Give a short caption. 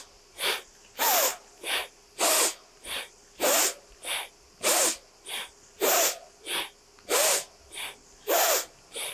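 A woman breathing hard and rhythmically through the nose in Kundalini yoga breathwork.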